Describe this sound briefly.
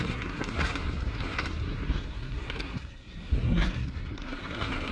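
Downhill mountain bike rolling fast on a dirt trail: steady tyre and frame rattle with heavy wind rumble on the camera mic.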